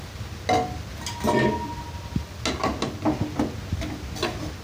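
Metal ladle stirring rice vermicelli in a metal kadai: faint, irregular clicks and scrapes of the ladle against the pan.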